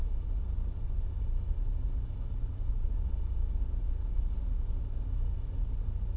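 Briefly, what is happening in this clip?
A steady, loud low rumble with no change in level or pitch.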